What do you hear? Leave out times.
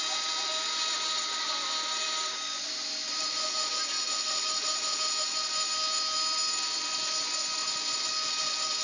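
Small pen-style electric rotary engraver running at speed with a steady high whine, its bit grinding into the side of a glass bottle to engrave a hole.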